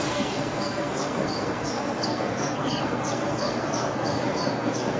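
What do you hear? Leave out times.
Ruston & Hornby diesel shunter's engine running steadily as the locomotive creeps up to the platform.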